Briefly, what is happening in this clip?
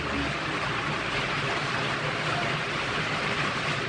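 Audi R8 V10 Plus's naturally aspirated 5.2-litre V10 running steadily on a chassis dyno, not revving, under a constant rushing noise.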